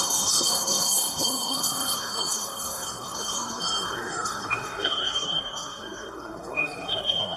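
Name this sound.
wind chimes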